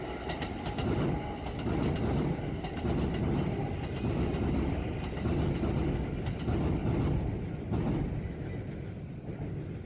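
Electric passenger train passing over a level crossing, its wheels clattering over the rail joints in a beat of about once a second. The sound eases off near the end as the train clears the crossing.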